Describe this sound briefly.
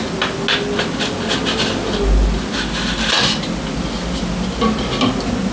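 Small clicks and knocks from a Canon EF 100-400mm telephoto zoom lens and its plastic lens hood being turned over and handled.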